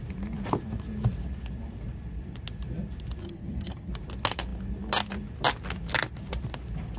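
Plastic wrapping on a CD package crinkling and crackling as it is handled, with a run of louder, sharp crackles about four to six seconds in.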